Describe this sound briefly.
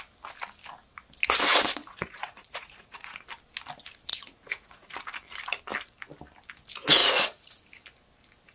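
Close-miked eating sounds of raw king crab: wet chewing and slurping.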